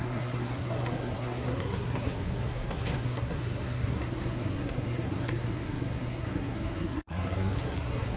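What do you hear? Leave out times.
Steady running noise of a moving passenger train, heard from inside the carriage: a constant low drone with several unchanging tones over an even rumble and rattle.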